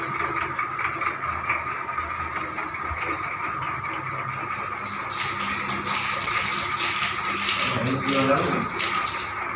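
Indistinct voices in a small room over a steady hiss and a faint steady high tone; the hiss grows stronger about halfway through, and a short pitched sound comes near the end.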